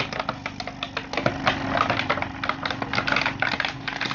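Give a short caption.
Thomas dual-piston oil-less vacuum pump running with a steady mechanical hum.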